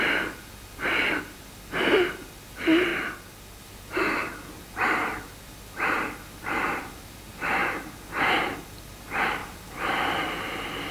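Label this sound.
breathing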